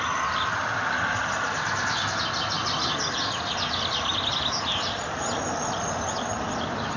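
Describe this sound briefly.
Outdoor birdsong: small birds chirping and trilling throughout.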